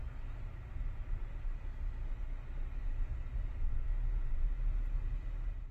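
Road and engine noise heard from inside a moving car: a steady, deep rumble with a hiss of tyres and air over it, growing a little louder in the second half.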